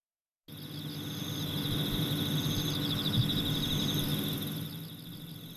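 Field ambience: insects chirping steadily at a high pitch, over a low engine hum that swells and then fades, as of a vehicle passing. It starts suddenly after a moment of silence.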